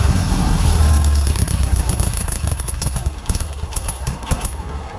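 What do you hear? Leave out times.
1971 VW Beetle's air-cooled flat-four engine running.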